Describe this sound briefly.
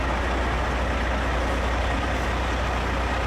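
Semi truck's diesel engine running steadily at idle.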